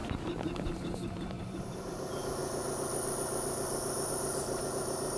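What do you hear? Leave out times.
Clicks of buttons being pressed on the control panel of a Hill-Rom The Vest airway clearance system.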